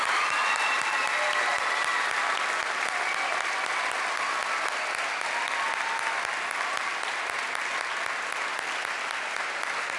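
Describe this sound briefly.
A large audience applauding steadily.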